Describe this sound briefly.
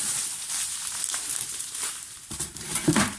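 Bubble wrap and packaging crinkling and rustling as a wrapped package is handled.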